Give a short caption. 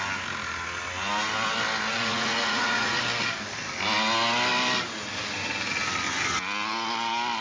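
Large-scale gas-powered RC monster truck's small two-stroke engine revving up and down as the truck is driven, its pitch rising and falling again and again. The sound comes in several stretches with abrupt cuts between them.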